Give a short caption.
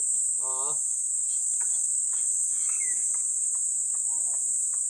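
Steady, high-pitched chirring of an insect chorus, the loudest sound throughout, with faint short calls and a small falling chirp underneath.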